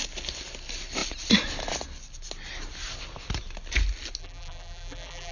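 Cardboard firework boxes being handled and set down on carpet: scattered rustling with a few soft knocks.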